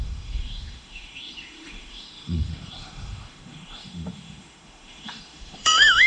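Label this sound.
birds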